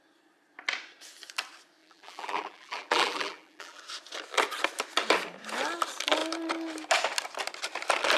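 Cardboard advent calendar doors being pried and torn open by hand, with crinkling and rustling of the card and the treat packaging, starting about half a second in.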